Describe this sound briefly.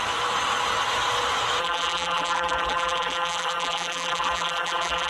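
Model coal train of empty CNW hoppers rolling along the layout track, a steady mechanical rattle of wheels and cars.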